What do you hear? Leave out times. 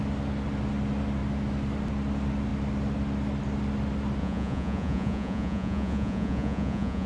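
A machine running with a steady low hum, several low tones held unchanged, with no rise or fall.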